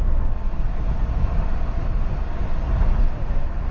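Steady road noise of a car cruising at highway speed on a wet road: a deep rumble of tyres and engine with a hiss over it.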